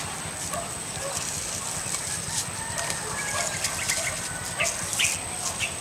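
Light rustling and scattered small clicks of plastic tying string and tomato leaves being handled as the string is knotted onto a trellis wire, over a faint steady high tone.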